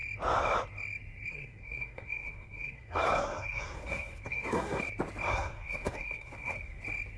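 A cricket chirping steadily at night, about three high chirps a second, with a few soft rustling noises of movement in between.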